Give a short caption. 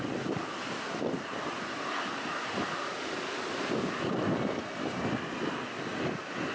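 Airbus H225 helicopter running on the ground with its rotors turning: a steady rush of rotor and turbine noise with a faint whine, broken by irregular low thumps of wind on the microphone.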